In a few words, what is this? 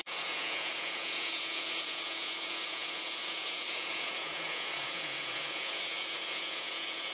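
angle grinder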